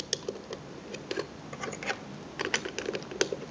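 Light, irregular plastic clicks and taps of Lego pieces being handled as a minifigure is pushed into the seat of a small Lego car and the roof piece is pressed on.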